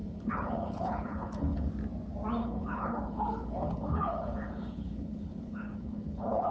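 Ducklings calling softly, a handful of short calls scattered through, with the longest one about six and a half seconds in.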